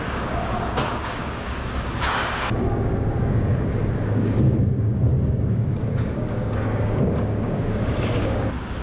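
Ice hockey skates scraping and carving on the rink ice. There is a sharp scrape about one and a half seconds in, a low rumble through the middle, and another scrape near the end.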